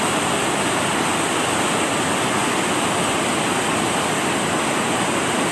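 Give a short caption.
Floodwater rushing steadily: muddy water cascading over a bridge railing into a churning, swollen stream.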